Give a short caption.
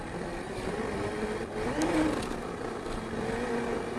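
Onboard sound of an Arrma Mojave 6S RC truck's brushless electric motor whining, its pitch rising and falling again and again with the throttle. Frequent knocks and scrapes come from the chassis bouncing over rough dirt and grass.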